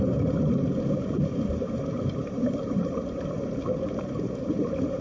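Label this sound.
underwater bubbles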